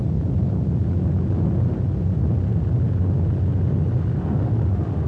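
Grumman TBF/TBM Avenger's Wright R-2600 radial engine running throttled back at idle as the plane rolls out after landing: a steady, low engine drone.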